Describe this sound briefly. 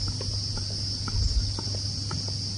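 Steady, high-pitched chirring of insects, with scattered light knocks and taps.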